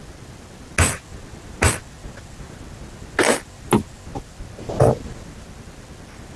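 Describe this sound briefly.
Sharp plastic taps and clicks, about eight of them irregularly spaced with the first the loudest, from inking a clear stamp in a stamping platform with an ink pad and opening and closing the platform's clear plate.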